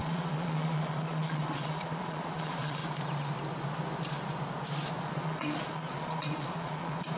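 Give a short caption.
Cast iron Dutch oven being lifted off its bottom coals and set down, its wire bail handle and a metal lid lifter clinking and scraping.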